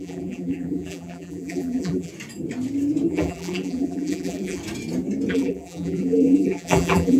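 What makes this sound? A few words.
pigeon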